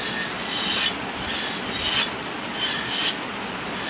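Small hand air pump worked in quick strokes. Each stroke is a short rasping hiss of air, about seven in all at roughly one and a half a second.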